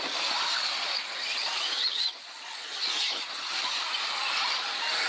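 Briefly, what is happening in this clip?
Radio-controlled off-road model cars racing round the track, the high whine of their motors rising and falling as they accelerate and brake.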